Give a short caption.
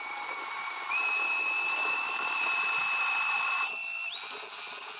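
Freshly four-facet-ground 11.8 mm twist drill cutting without a pilot into 10 mm mild steel plate.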